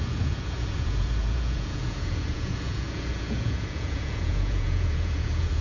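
Low, steady rumble of a car moving slowly over cobblestones, its engine and tyre noise heard from inside the cabin.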